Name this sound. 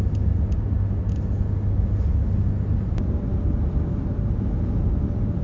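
car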